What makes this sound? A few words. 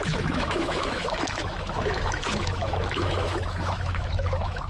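kayak paddle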